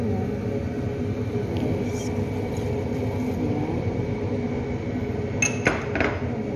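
Two sharp kitchenware clinks about five and a half seconds in, over a steady background murmur.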